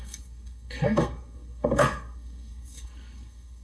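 Two sharp knocks of a metal 58 mm bottomless portafilter being handled and brought up into the group head of a CASABREWS 4700 Gense espresso machine, one at the very start and one just before the end. A short spoken "okay" falls between them.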